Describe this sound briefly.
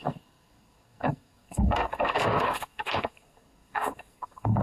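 Sheets of pad paper rustling and shuffling as they are handled and swapped, in irregular bursts.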